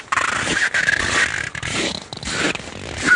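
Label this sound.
footsteps in snow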